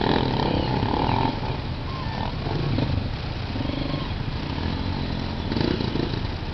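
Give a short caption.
Dirt bike engines running at low revs as the bikes move slowly along the trail: a steady rumble whose pitch wavers slightly.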